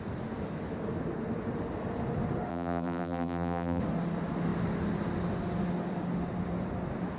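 Whitewater rapids rushing steadily around an inflatable raft, heard close to the water.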